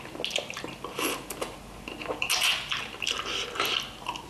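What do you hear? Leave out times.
A person eating spicy chicken feet by hand, sucking the meat off the bones and chewing with wet smacking and slurping mouth sounds, with a few louder bursts now and then.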